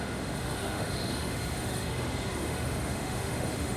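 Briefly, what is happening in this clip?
Steady low rumble and hum of electric trains standing at a station platform, with the station hall's background noise.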